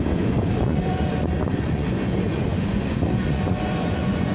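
Covered hopper cars of a freight train rolling past at about 29 mph: a steady rumble of steel wheels on rail, with a few faint clacks and a faint high tone that comes and goes.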